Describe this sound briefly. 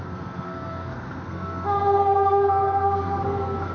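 A Philippine National Railways diesel-hauled passenger train at a level crossing.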